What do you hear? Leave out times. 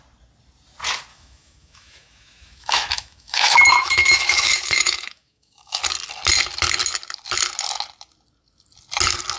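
Clear ice cubes tipped and dropped into a rocks glass, clinking against the glass and each other in several bursts.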